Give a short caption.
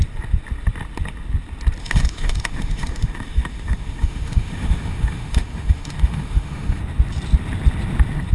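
Mountain bike riding over a bumpy dirt and gravel trail, heard from a chest-mounted action camera: a constant low rumble of tyres and wind with frequent knocks and rattles as the bike jolts over the ground.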